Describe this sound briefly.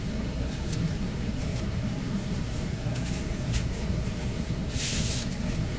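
Paper napkin rubbing over a glued, laser-cut wooden box, wiping off the glue squeeze-out in short scratchy strokes.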